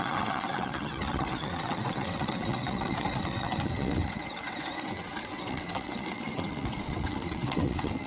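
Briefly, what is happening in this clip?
A small vehicle rolling along steadily, its motor giving a continuous whine over the rough rumble and crunch of wheels on gravel and dirt.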